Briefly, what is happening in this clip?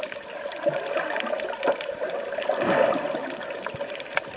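Water sloshing and gurgling around a camera held underwater, muffled, with many scattered clicks and crackles.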